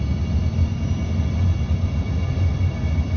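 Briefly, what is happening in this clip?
Jet airliner cabin noise during the approach with flaps extended: a steady low rumble of airflow and engines.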